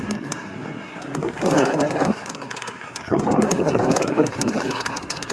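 Mountain bike rattling and its tyres rumbling over a rough dirt trail, with wind buffeting the microphone. The noise comes in surges, loudest about one and a half seconds in and again from the middle on, with quick clatters of the bike over bumps.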